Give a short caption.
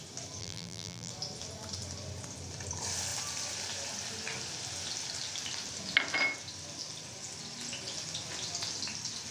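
Chopped garlic, ginger and green chilli frying in hot oil in an aluminium frying pan for a tadka.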